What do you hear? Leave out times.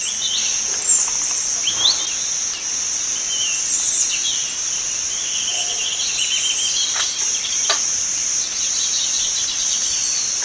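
Insects trilling steadily in one continuous high-pitched drone, with a few faint chirps and clicks scattered over it.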